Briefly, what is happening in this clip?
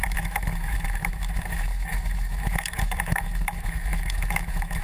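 Mountain bike riding down a rough forest trail, steady wind rumble on the microphone mixed with the bike's constant rattling and small knocks over the ground.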